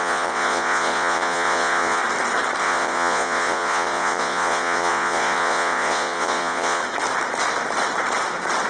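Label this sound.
applause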